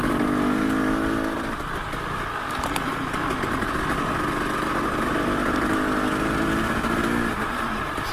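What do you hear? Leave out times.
Trail motorcycle being ridden, its engine running continuously, with the engine note swelling several times as the throttle is opened and eased.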